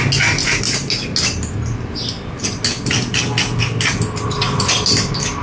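Metal fork scraping and tapping against a small ceramic bowl as ginger-garlic paste is scooped out of it: a run of light, quick clicks and scrapes, a few a second.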